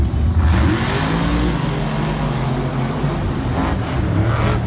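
Monster truck's supercharged V8 revving up hard about a second in, then running at high revs with further surges near the end.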